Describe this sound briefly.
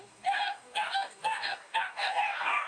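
Dogs whining and yipping, one high rising-and-falling cry after another with only short gaps.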